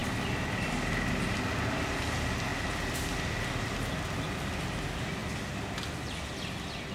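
Heavy rain falling steadily, with a low rumble underneath and a faint steady high tone.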